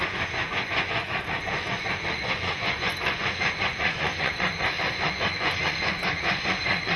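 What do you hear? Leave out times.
GMAM Garratt articulated steam locomotive hauling a train, its exhaust chuffing in rapid, regular beats with steam hiss.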